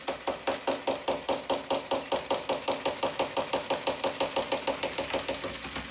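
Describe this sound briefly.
Small electric motor and plastic gearbox of a dancing-gorilla toy.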